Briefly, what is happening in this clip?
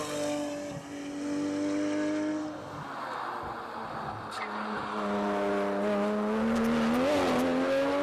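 Porsche 911 GT3's naturally aspirated flat-six engine revving hard through the gears: the pitch climbs sharply, drops back at each upshift or lift-off and climbs again, over and over.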